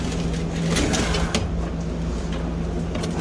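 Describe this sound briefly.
Handling noise from a vending machine's refrigeration unit being worked loose: scattered metal clicks, clunks and rattles.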